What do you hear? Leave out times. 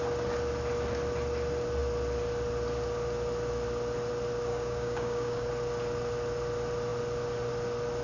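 Compressor of an antique Frigidaire 5400426 refrigerator running on a test refrigerant charge.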